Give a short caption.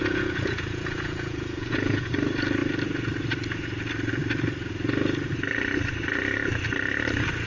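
Quad (ATV) engine running as it is ridden over sand, the revs rising and falling.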